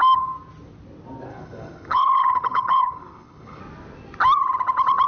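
White zebra dove (perkutut) cooing in fast, evenly repeated trilled notes, loud and close. One phrase ends about half a second in, a short burst follows about two seconds in, and another phrase opens with a rising note about four and a half seconds in and keeps going.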